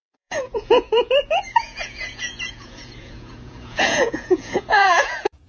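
A person laughing in two bouts, about half a second in and again about three and a half seconds in.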